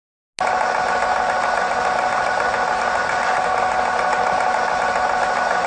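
After a brief silence, a steady mechanical drone with a rapid ticking rattle and a held tone cuts in abruptly about half a second in, like a running engine or machinery, used as the sound of a production logo sting.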